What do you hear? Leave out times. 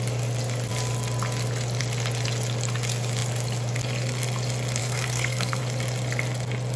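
Hot oil sizzling and crackling steadily as battered shrimp tempura deep-fries in a small saucepan on a gas burner, with a steady low hum underneath.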